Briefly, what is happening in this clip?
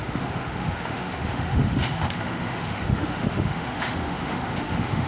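Road roller's engine running steadily as the machine rolls slowly over interlocking concrete paving tiles, with a few light clicks.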